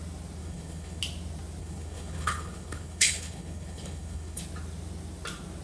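A spatula scraping and tapping thick mole sauce out of a plastic food processor bowl: about five faint, sharp clicks, the loudest a little past halfway, over a steady low hum.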